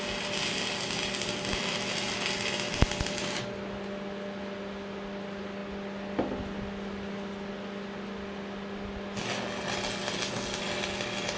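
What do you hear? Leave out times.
Stick (arc) welder on steel: the electrode is struck several times with short crackling starts.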